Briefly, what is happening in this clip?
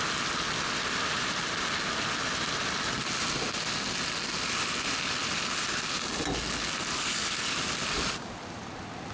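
Food sizzling steadily in a frying pan.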